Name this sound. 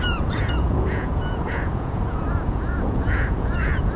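gull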